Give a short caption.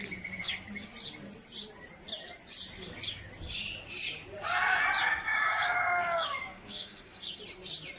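Songbirds chirping and singing in garden trees.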